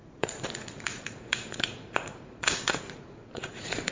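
Protective plastic film being peeled off the back of a smartphone: faint, irregular crackles and rustles of the thin plastic with small clicks as it lifts.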